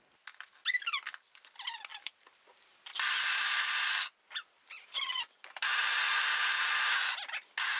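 Small electric food processor pulsed three times, its blade grinding quick oats into a fine powder: a burst of about a second, a longer burst of nearly two seconds, then a short one at the end.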